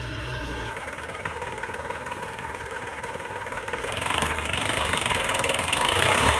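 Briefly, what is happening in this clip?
Looped recording of an engine running.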